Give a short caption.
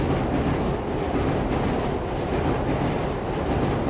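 Commuter train running over an elevated railway.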